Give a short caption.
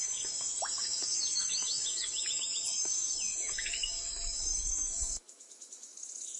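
Outdoor nature ambience.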